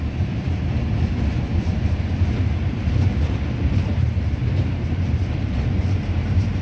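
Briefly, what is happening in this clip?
Alishan Forest Railway passenger carriage running along the line, a steady low rumble heard from inside the car.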